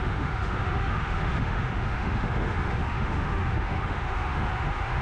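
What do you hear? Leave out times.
Steady rush of wind buffeting the microphone, with road-bike tyre and road noise, while riding in a pack at about 25 to 29 mph.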